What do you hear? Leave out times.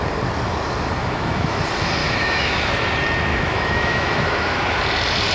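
Distant tractor engine running steadily with its hedge-cutter flail.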